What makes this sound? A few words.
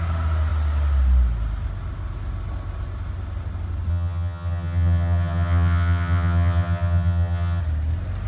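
car engine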